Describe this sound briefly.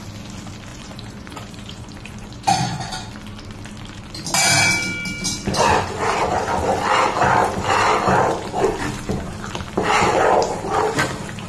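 Spatula scraping and stirring a thick Mysore pak batter of gram flour, ghee and sugar syrup in a nonstick pan, the mixture sizzling and bubbling in hot ghee between bouts of stirring.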